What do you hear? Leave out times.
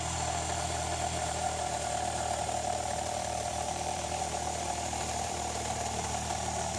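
Meec 18 V battery-powered reciprocating saw, fitted with a new Bosch blade, sawing through a 120 x 45 mm wooden stud.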